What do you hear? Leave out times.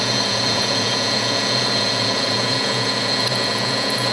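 Milling machine spindle running as a twist drill cuts a hole into a small clamp block, a steady machine hum with a few light clicks late on.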